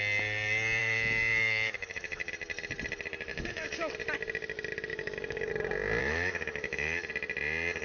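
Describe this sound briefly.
Kymco Movie scooter engine revving during spins.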